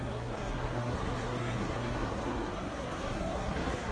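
Steady, noisy room tone of a large indoor exhibit hall, with a low hum that comes in about half a second in and fades about two and a half seconds in.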